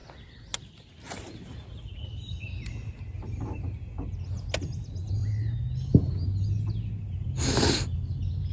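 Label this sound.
outdoor ambience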